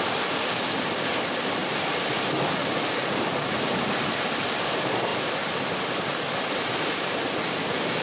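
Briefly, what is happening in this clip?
Thunderstorm downpour.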